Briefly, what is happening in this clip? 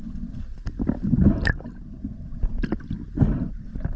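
Muffled rush of water against an underwater camera housing as a freediver swims.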